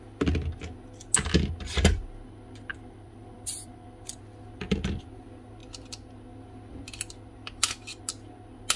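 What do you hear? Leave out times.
Irregular small clicks and clacks of metal and plastic parts being handled as the firing pin is pulled out of a Milwaukee M18 crown stapler's gas-spring drive cylinder by hand, over a faint steady hum.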